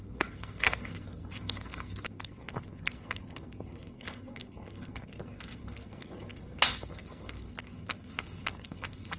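A cat chewing and smacking on chunks of wet cat food in sauce close to the microphone: a run of quick wet clicks, with one louder click about six and a half seconds in.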